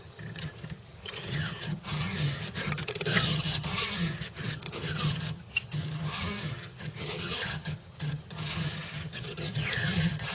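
Holographic mylar tinsel being wound around a fly hook shank under tension, drawn through the fingers so that it rubs and scrapes in repeated strokes about once a second.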